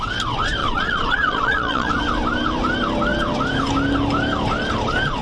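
Police car siren in yelp mode: a fast, steady warble that rises and falls about three to four times a second.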